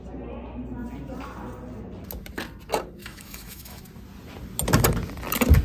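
Low murmur of voices in a lobby, then a few sharp clicks and two loud knocks near the end as a hotel room door is unlocked and opened.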